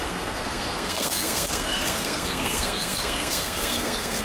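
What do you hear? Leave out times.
Jungle ambience: a steady background hiss with scattered short bird chirps.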